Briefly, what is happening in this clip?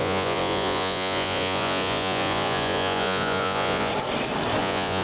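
Steady, even background din of a busy exhibition hall at a model-train show, with no single event standing out.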